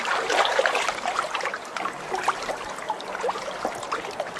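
Air bubbles from a pond aerator's submerged diffuser breaking at the water surface: faint, steady bubbling made of many small plops that rise in pitch.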